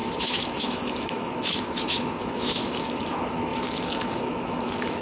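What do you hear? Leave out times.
Plastic spoon stirring saucy glass noodles in the foil tray of a self-heating hotpot.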